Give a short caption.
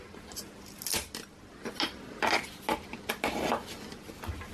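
Hard 3D-printed plastic parts being worked loose from a printer's build plate and handled: scattered sharp clicks and knocks.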